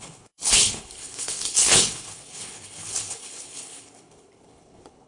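Cardboard and foil gift wrap rustling and crumpling as a gift box is opened by hand, with two loud bursts of rustling about a half and one and a half seconds in, then quieter handling that fades away.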